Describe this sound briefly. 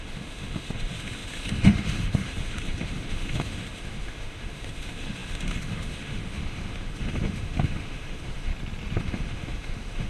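Mountain bike rolling down a rough gravel road: steady rumble and rattle of tyres and frame over the stones.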